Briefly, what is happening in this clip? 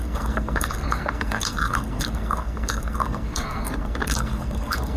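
A person chewing grilled meat close to the microphone.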